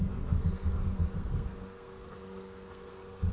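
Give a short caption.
Irregular low, muffled rumbling and thumping from rope and hands being handled right up against the camera's microphone.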